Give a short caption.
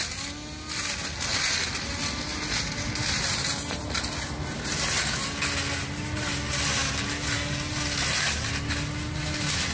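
Cordless battery-powered grass trimmer whirring as it cuts into a hedge.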